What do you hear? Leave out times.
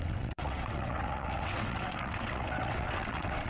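Toyota Hilux camper's engine running at idle with a steady low hum.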